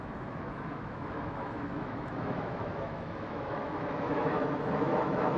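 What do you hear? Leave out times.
Aircraft flying over.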